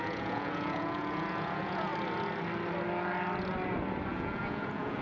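A field of mini stock race cars running at racing speed, several engines sounding at once with their pitches sliding up and down as the cars accelerate, shift and pass.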